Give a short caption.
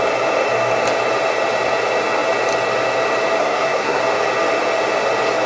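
Steady fan-like whir and hiss with several constant whining tones from a handheld fiber laser marking system running while it engraves an image into a black-coated plate, with a few faint ticks.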